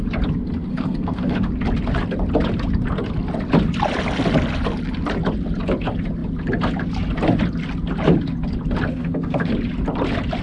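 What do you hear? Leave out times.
Small boat on the water with wind on the microphone: irregular knocks and splashy hiss over a steady low hum.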